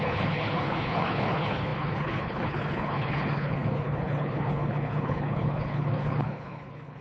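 Steady noise of a car on the move, heard from inside: engine hum and road noise. It drops away sharply near the end.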